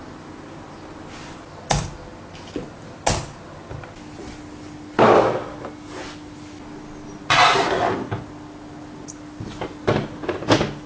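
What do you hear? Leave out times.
Cylindrical lithium-ion cells set one at a time into a plastic cell holder: separate hard clicks and knocks of cell casings against plastic.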